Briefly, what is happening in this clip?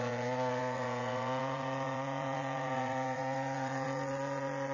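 Husqvarna 2100XP 100cc two-stroke chainsaw with a 50-inch bar cutting wood under load, its engine holding a high, steady pitch with slight wavers.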